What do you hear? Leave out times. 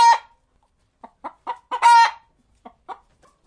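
Chickens.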